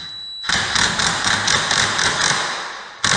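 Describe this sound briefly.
Cordless impact driver tightening a lock nut onto a carriage bolt: a faint high whine as the nut runs on.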